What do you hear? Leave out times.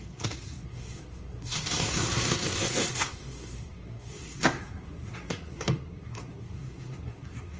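Cardboard book mailer being opened by hand.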